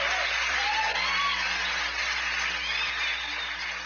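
Audience applauding at the end of a live performance, the clapping slowly dying away.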